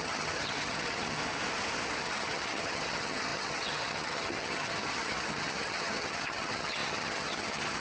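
Steady hiss of an FB-8030 colour-changing smoke fountain burning and pouring out blue smoke, under a thin steady high tone. There are a few faint short chirps and one sharp click about two-thirds through.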